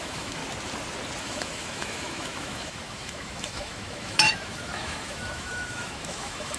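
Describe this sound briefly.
Cooking oil sizzling on a hot stone slab over a wood fire.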